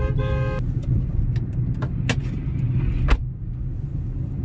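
Steady low engine and road rumble inside a moving car's cabin. A short vehicle horn honk sounds near the start, and two sharp clicks or knocks come about a second apart in the middle.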